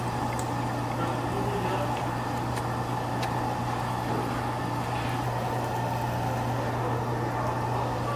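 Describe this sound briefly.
Pork sizzling on a yeontan coal-briquette tabletop grill over a steady low hum, with a few faint clicks.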